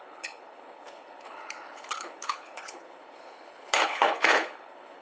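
Small steel C-clamp and brass 12-gauge shotgun shell being worked by hand as a primer is pressed into the shell. A few light metallic clicks and scrapes come first, then a louder, brief clatter of metal about four seconds in as the clamp and shell are handled.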